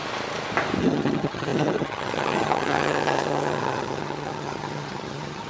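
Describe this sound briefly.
Steady road traffic noise.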